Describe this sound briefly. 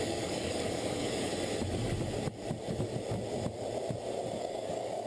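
Jet engine and airflow noise heard inside an F/A-18 fighter's cockpit: a dense, steady low rumble.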